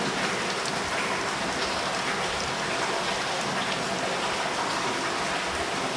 Mériel, France - Water Source of an abandonned underground Quarry
Il y a une source dans les carrières abandonnées d'Hennocque.
Il est même possible de se baigner dedans.
Somes of the tunnel of the abandonned Quarry Hennocque are flooded.
In this room you can even dive into the water.
/zoom h4n intern xy mic
7 January 2015